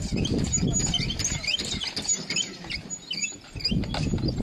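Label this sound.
bird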